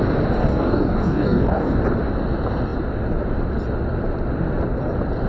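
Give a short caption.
Land Rover Discovery 2 driving along a dirt forest road: a loud, steady mix of engine and tyre noise on the gravel surface, with faint scattered ticks.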